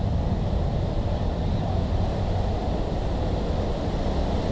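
Steady rushing of a waterfall, heard from inside a rock tunnel that opens onto the falls.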